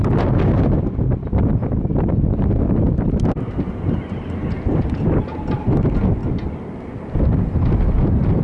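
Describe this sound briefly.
Gusty wind blowing across the microphone: an uneven low rumble that swells and drops irregularly.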